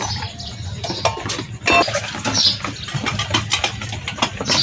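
Small wood fire crackling in a mud chulha under an iron tawa: irregular little clicks and pops, with one sharp clink about two seconds in and a few faint high chirps.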